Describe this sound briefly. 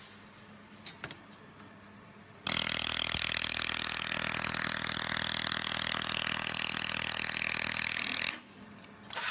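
Handheld fiber laser welder welding 2.5 mm stainless steel.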